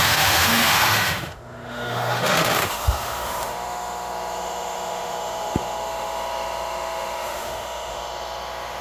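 Lionel O-gauge toy train running loudly on its three-rail track, its noise dropping away suddenly about one and a half seconds in. A steady electric hum with a buzz follows from the 1948 Lionel Santa Fe 2333 F3 set, with a single click about five and a half seconds in.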